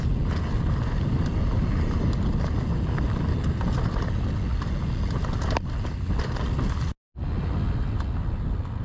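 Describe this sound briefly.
A Fezzari Cascade Peak mountain bike riding a dirt trail at speed: steady wind rush on the microphone with tyre rumble and scattered clicks and rattles from the bike.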